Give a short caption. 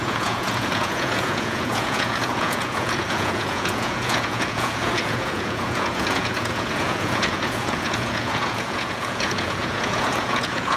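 High-speed packaging machine for frozen hamburger patties running, with a steady dense clatter of many rapid clicks over a continuous mechanical noise.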